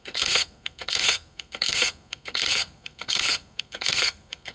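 Camera shutter firing again and again, a sharp click about every three quarters of a second with a fainter click between.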